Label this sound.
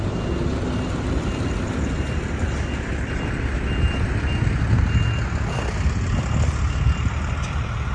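reversing alarm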